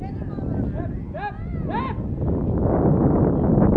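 Several short, high-pitched shouted calls that rise and fall in pitch, about three in the first two seconds, over a haze of outdoor noise that grows steadily louder in the second half.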